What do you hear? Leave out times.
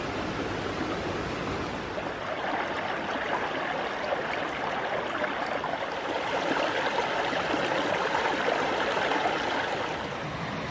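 Creek water running over rocks and a waterfall pouring down a rock face.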